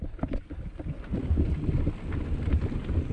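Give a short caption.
Ride noise from a mountain bike on a dirt singletrack: wind buffeting the camera microphone as a low rumble, with frequent clatters and knocks as the bike rattles over bumps in the trail.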